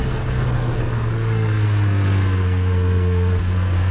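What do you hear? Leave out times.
Nissan Note Nismo S's 1.6-litre four-cylinder running through its stock stainless-steel muffler while driving.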